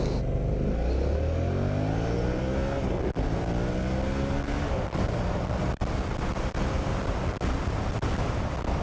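Yamaha MT-07 (FZ-07) parallel-twin engine pulling away from a stop, its note climbing in pitch through the gears with brief dips at the shifts, then running steadily at speed.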